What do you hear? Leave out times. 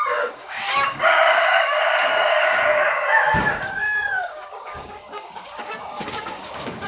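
Kampung chickens squawking and clucking in several loud calls.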